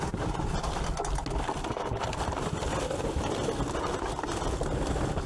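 Rummaging through trash in a dumpster: plastic bags and cardboard boxes rustling and scraping close to the microphone, with a continuous low rumble underneath.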